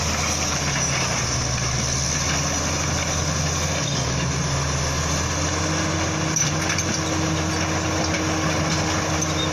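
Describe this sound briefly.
Komatsu D85E-SS crawler bulldozer's diesel engine running steadily as the machine works, its pitch rising and falling several times as the load and throttle change.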